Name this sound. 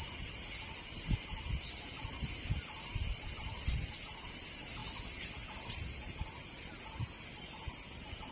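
insects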